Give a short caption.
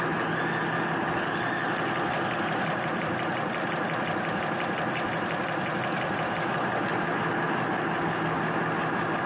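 Automatic napkin folding and packaging machine running.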